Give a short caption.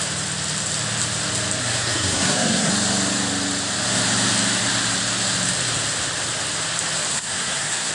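Heavy rain pouring steadily onto the road and pavement.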